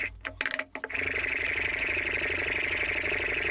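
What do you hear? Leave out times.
A steel plane iron clamped in a Veritas Mk II roller honing guide, stroked back and forth on a wet 6000-grit water stone, giving a steady scraping hiss.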